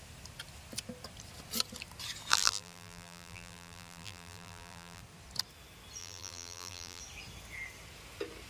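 Wet squelches and sharp clicks as marinated mackerel pieces are picked up with metal tongs from a steel bowl, over a steady low rumble. A small bird gives a quick high trill about two-thirds of the way through, then a single chirp.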